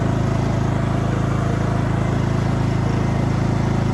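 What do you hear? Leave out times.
Riding lawn mower's engine running steadily at an even speed while mowing through grass and dry leaves, heard from the driver's seat.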